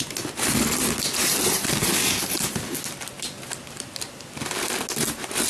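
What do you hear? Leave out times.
Clear plastic wrap crinkling and tearing as it is pulled off a cardboard box, with irregular crackles and a few sharp knocks from the box being handled.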